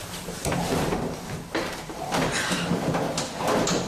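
Knocks, bumps and clothing rustle as two people clamber over the sides and roll cage of an open-top kit race car into its bucket seats. There are several sharp knocks, the clearest about a half, one and a half and two seconds in.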